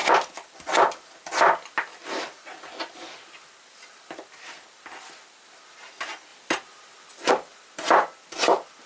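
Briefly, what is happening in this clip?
Kitchen knife chopping potato into cubes on a plastic cutting board.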